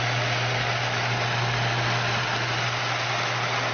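A stream of small plastic slushy beads pouring into a plastic tub of slime base, making a steady, dense hiss.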